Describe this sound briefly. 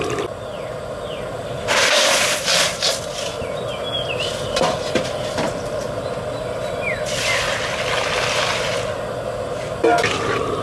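Water and food poured and splashing into metal cookware, with sharp clinks and knocks of metal pots, bowls and a mesh strainer.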